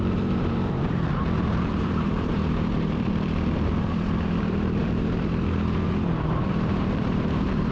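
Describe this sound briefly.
Go-kart engine noise running loud and steady, with a few brief dips in pitch.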